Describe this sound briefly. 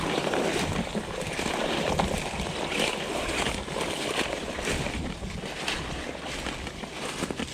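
Dry weeds and brush rustling and swishing against a person's legs as they push through dense cover on foot.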